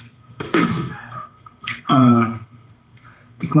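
Sharp plastic clicks as the blue lid goes back onto a plastic water pitcher, each followed by a man's short voiced 'ah' falling in pitch, the kind of gasp that follows a mouthful of spicy noodles.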